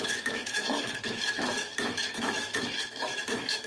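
A metal spoon stirring groundnuts in an aluminium pan on the stove, the nuts rattling and scraping against the metal in quick, irregular strokes.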